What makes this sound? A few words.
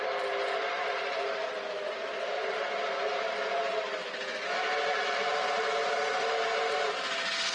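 steam whistle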